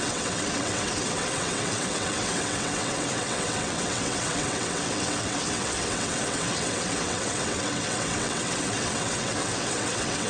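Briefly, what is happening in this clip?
Shower running: a steady, even hiss of falling water spray, with a faint steady hum beneath it.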